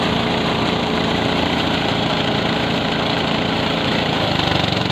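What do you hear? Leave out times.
Engine-driven rice thresher running steadily.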